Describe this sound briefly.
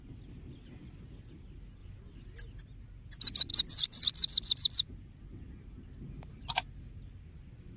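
Male European goldfinch singing.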